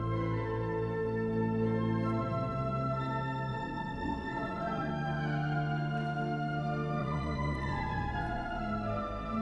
Święta Lipka, Poland, concert in church
Church of Our Dear Lady of Święta Lipka, one of the most important examples of Baroque architecture in modern Poland. Also known for its grand organ.